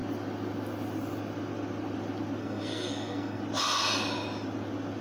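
A person, upset, breathes in sharply through the nose about four seconds in, with a fainter breath a second before it, over a steady low hum.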